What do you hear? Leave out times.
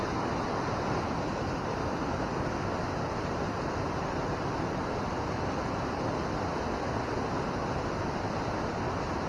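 Water pouring over a river spillway: a steady, even rush with no change.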